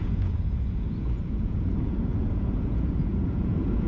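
Steady low rumble of a Boeing 737-700 heard inside its cabin from a window seat, the noise of the engines and airframe as the jet moves along the ground.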